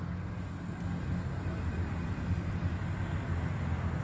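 Steady outdoor background noise: a low rumble with a hiss over it, no distinct events.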